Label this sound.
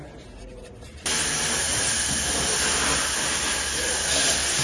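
hiss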